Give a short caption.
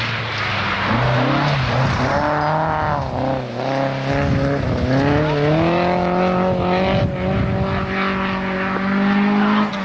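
Rally car engine revving hard, its pitch climbing and dropping several times as the driver shifts gears and lifts off.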